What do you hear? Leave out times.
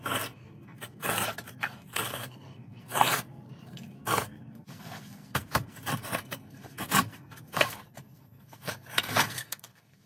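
Concrete bricks being pulled and slid out of a stack one after another: repeated irregular scrapes and knocks of brick on brick.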